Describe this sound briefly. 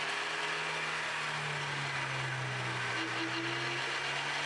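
Whine from a defective differential drive pinion bearing under acceleration.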